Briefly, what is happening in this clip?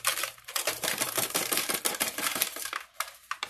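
Water and a packet of dry rice mix going into a skillet of cooked sausage and vegetables.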